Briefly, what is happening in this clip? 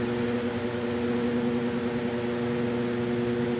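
A steady mechanical hum, a few constant low tones over a light even hiss.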